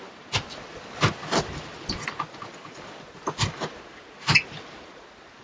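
Several sharp, irregularly spaced knocks and metallic clinks on a sailing yacht's deck while a freshly hooked yellowfin tuna is brought aboard and handled, over a low hiss of wind and sea.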